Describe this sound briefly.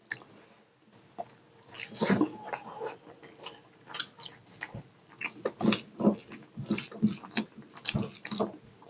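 Close-up chewing and lip smacking of rice and egg curry eaten by hand: a steady run of short wet clicks, louder now and then.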